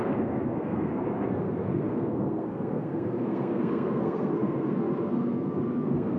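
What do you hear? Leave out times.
Roar of a tornado: a loud, steady rush of wind and rumble, with a faint howl that wavers in pitch.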